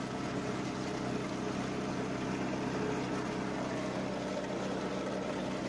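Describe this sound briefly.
Small engine-driven coffee pulper running steadily at a constant speed as fresh coffee cherries are fed through it.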